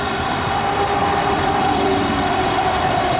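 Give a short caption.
John Deere combine harvester running while cutting and threshing wheat.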